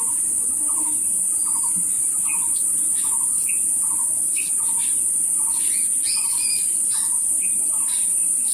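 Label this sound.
insects and bird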